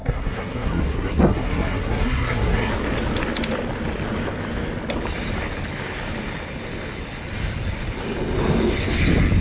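A mountain bike descending a steep, loose dirt trail: tyres rolling and skidding over dirt with the bike's chain and parts rattling and clicking, and wind on the camera microphone. It cuts off abruptly near the end.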